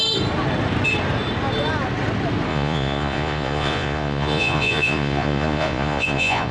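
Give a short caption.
Busy market street with motor vehicles: an engine runs steadily underneath and short horn beeps sound several times, among the voices of people nearby.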